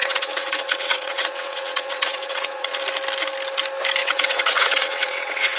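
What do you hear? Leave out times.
Plastic housing of an MTEC MT32Q16 gaming monitor being taken apart by hand: a run of clicks, scrapes and rubbing as the stand and back-cover clips are worked loose.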